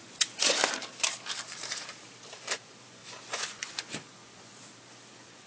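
A sheet of tracing paper rustling and crinkling as it is handled and laid flat on a paper worksheet, in an irregular string of short crackles.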